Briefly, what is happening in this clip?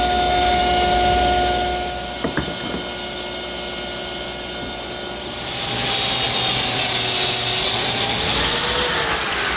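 Woodworking power tools.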